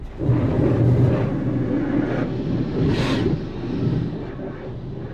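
Car-wash pressure-washer spray, hissing in several surges over a steady low rumble, heard from inside a car.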